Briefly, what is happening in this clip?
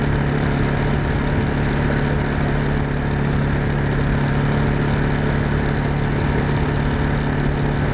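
A small off-road vehicle's engine running at a steady, even speed while driving, with its tyres crunching over a gravel track.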